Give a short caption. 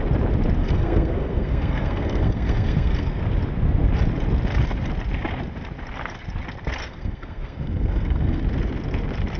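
Wind buffeting a helmet camera's microphone during a fast mountain-bike descent, over the rumble of knobby tyres on a dirt trail and the bike rattling on bumps.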